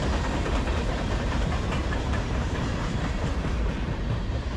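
Freight cars of a CSX manifest train rolling past close by: a loud, steady rumble of steel wheels on the rails with some clacking.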